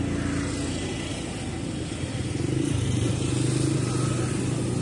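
Steady outdoor background noise with a low engine hum that grows louder in the middle and then eases off.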